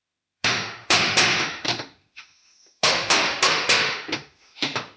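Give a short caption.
Body hammer knocking out a dent in an Audi Q3's front fender.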